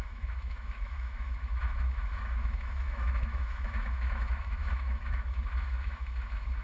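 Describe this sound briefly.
Off-road 4x4 driving slowly over a rough dirt track: steady engine and drivetrain noise under a heavy low rumble.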